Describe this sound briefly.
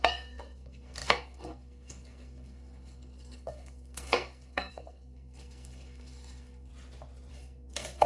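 Chef's knife slicing through pechay (bok choy) stalks and knocking on a plastic cutting board: about eight separate sharp chops at uneven spacing, some in quick pairs.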